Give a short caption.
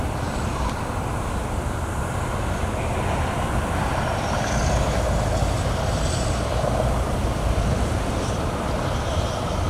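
Steady freeway traffic noise: a continuous low rumble of passing cars and trucks.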